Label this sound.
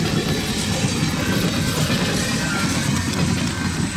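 passenger train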